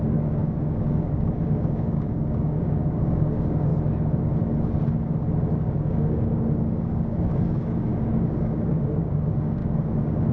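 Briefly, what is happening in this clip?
Hino QKG-LV234N3 city bus under way, its engine and drivetrain running steadily as a deep drone.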